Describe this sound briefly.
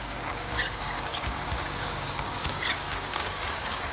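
Model passenger train running along sectional track with roadbed: the steady rolling rattle of its wheels on the rails and its motor.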